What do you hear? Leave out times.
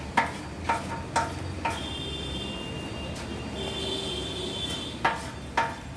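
A steady low hum with a run of light taps and clicks.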